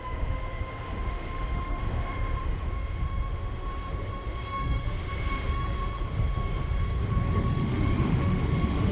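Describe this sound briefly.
Airbus A321neo's twin turbofan engines spooling up to takeoff power on the takeoff roll.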